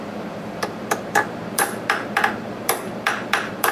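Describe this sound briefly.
Hammer tapping a screw extractor deeper into a snapped-off bolt in a 1930 Briggs & Stratton Model FH engine part.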